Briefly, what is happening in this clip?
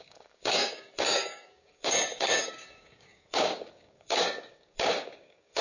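Handgun shots fired in strings, with steel targets ringing.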